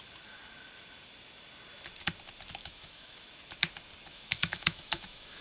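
Typing on a computer keyboard: a short run of irregular key clicks starting about one and a half seconds in, with a quick flurry near the end, as a password is entered.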